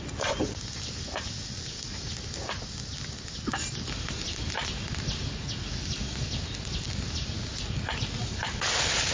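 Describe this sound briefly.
Irregular sharp taps and knocks, sometimes two or three in quick succession.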